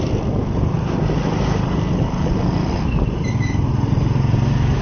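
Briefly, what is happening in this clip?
Steady rumble of a motorcycle riding in traffic, with wind on the microphone.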